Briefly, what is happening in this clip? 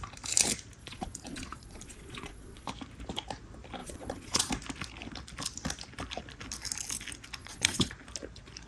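A husky chewing a cod skin treat: an irregular string of crunches and bites.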